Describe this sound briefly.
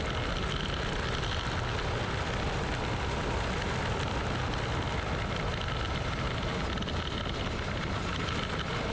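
Racing go-kart's small engine running hard around an oval, heard close from the kart itself, mixed with steady wind and vibration noise on the camera.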